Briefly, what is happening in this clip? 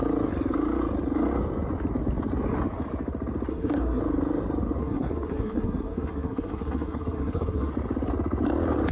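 Dirt bike engine running on a rough trail.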